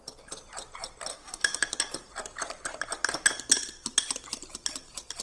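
A utensil stirring keto bread batter in a small bowl: quick, steady clinks and scrapes against the bowl, several a second.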